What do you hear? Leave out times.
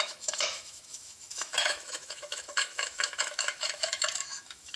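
Metal clinks and clanks of a hand tool and loose bolts as the aluminium left crankcase cover of a Honda XR70R is worked free.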